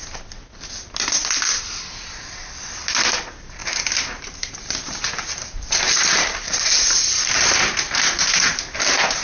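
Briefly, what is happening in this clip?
Handling noise from a laptop and its cardboard box: irregular clicks, taps and rustling as the laptop is lifted out and turned over in the hands.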